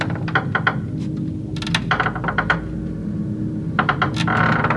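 Quick sharp clicks or taps in three short bursts, near the start, about two seconds in and about four seconds in, over a low steady hum.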